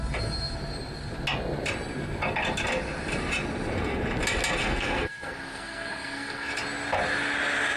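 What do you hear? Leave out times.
Rusty city bicycle (mamachari) rattling, with scattered sharp metal clicks and short squeaks of rusted parts over a low rumble.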